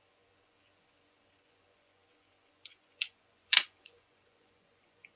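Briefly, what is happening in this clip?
Sharp plastic clicks and knocks from handling a 3D-printed plastic box and its circuit board.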